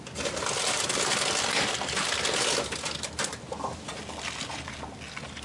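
Crisp rustling and crinkling of raw spinach leaves as handfuls are piled into a pan, with one sharp click a little under two seconds in; the rustling fades after about three and a half seconds.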